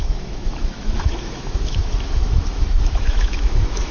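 Wind buffeting the microphone: an uneven low rumble in gusts, with a few faint ticks.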